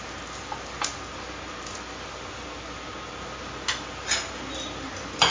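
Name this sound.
kitchen utensils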